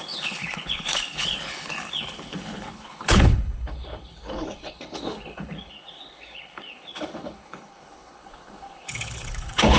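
Birds chirp faintly and a single loud thump comes about three seconds in. Near the end the Range Rover Classic's V8 is cranked and catches about nine and a half seconds in, then runs loud and steady at the exhaust tailpipes.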